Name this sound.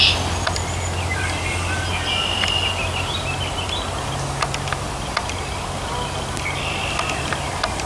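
bird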